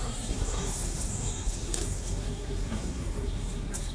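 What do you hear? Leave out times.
Small birds chirping intermittently in the background, with a few sharp clicks and soft rustling as a bunch of green onion stalks is pulled apart by hand, over a steady low hum.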